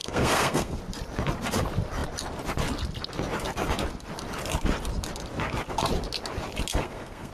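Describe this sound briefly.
Irregular knocks, clicks and rustles of fishermen handling gear at the side of a small outrigger fishing boat, with no steady rhythm.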